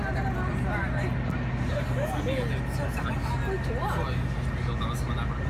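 A stopped city bus's diesel engine idling with a steady low hum, while people talk around it. There is a single sharp click about one and a half seconds in.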